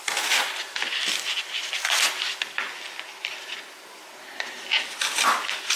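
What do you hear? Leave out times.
Paring knife slicing through raw, peeled sweet potato on a paper plate: irregular cuts and short clicks of the blade against the plate, with quiet gaps between strokes. The sweet potato is firm and hard to cut.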